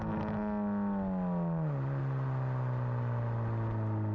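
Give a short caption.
Volkswagen Mk6 GTI's turbocharged 2.0-litre four-cylinder, heard right at the tailpipe through a 3-inch CTS downpipe and a 2.5-inch Rev9 cat-back with only the resonators. The car accelerates.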